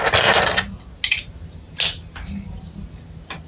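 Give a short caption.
Plastic Lego bricks clicking and clattering as pieces are picked out of a loose pile and pressed together.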